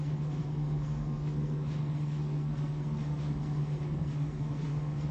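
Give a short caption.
Steady low hum of room equipment, unchanging throughout, with a few faint ticks.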